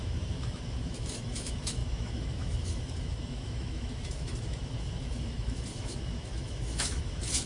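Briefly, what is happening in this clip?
Steady low rumble of a ship's cabin, with a few sharp clicks and taps as the metal rods and clamps of a small camera-mount rig are handled and fitted.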